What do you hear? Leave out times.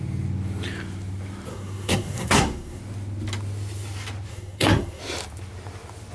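Sharp knocks and clicks of a louvered wooden closet door being handled and shut.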